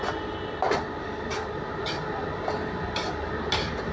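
Metal spatula scraping and knocking against a small metal kadhai in a rhythm of sharp strokes, about three every two seconds, as gram flour (besan) is stirred and roasted for laddoos.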